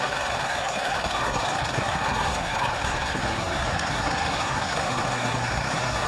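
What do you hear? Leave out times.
Sidecar motorcycle's flat-twin engine running steadily under way, heard close up from the sidecar.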